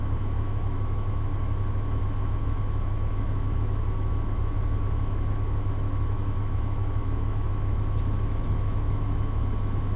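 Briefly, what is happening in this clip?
Steady low machine hum with a thin, unwavering high whine over it, unchanging throughout.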